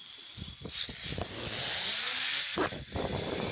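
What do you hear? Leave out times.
Zipline trolley pulleys running down a steel cable: a whine that rises in pitch as the rider picks up speed, under loud wind rushing over the microphone.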